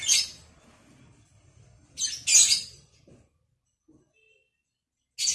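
Lovebird giving short, high-pitched, harsh calls: one near the start, a quick pair about two seconds in, and another pair near the end.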